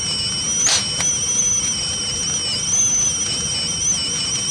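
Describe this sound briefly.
Stovetop tea kettle whistling at the boil.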